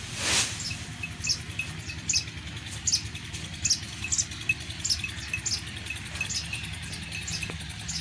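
Steady low hum of a diesel engine driving a belt-driven fodder cutter, with short high chirps repeating about once a second over it.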